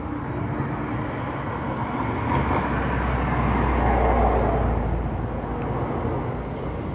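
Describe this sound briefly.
A road vehicle passing by.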